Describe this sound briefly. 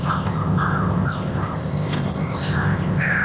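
Crows cawing on and off among other bird calls.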